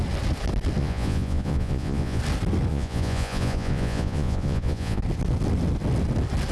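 Heavy wind noise buffeting the microphone at downhill longboarding speed, a continuous low rushing with no let-up.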